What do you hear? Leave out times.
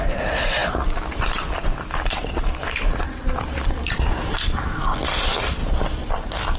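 Close-miked eating sounds: a person chewing mouthfuls of jeera rice and butter chicken eaten by hand, with frequent sharp mouth clicks, over a steady low hum.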